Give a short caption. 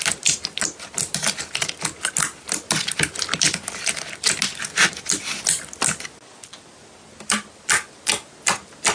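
Slime being handled, in three parts. First a clay donut squeezed in the fingers gives short bursts of crackly squishing.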